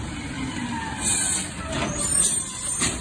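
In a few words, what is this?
garbage truck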